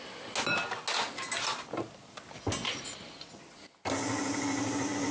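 A few sharp clicks and knocks as a KitchenAid Artisan stand mixer and its flat beater are handled. About four seconds in, the mixer's motor starts and runs with a steady hum as the beater works through crumbly dough.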